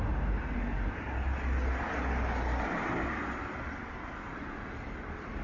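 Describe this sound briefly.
City street traffic.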